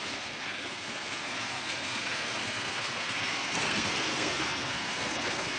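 Loud, steady rushing of strong wind buffeting the microphone, swelling about three and a half seconds in.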